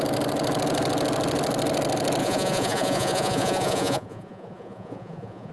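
Electric sewing machine running at a steady speed for about four seconds, stitching a silk tie strip onto a denim panel, with a fast, even needle rhythm. It starts and stops abruptly.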